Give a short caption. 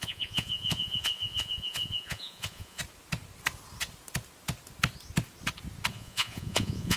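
Stone pestle pounding chillies and garlic in a stone mortar.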